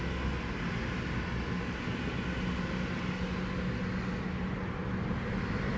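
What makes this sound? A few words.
traffic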